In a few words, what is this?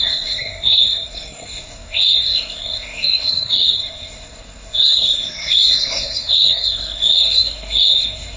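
chaffinch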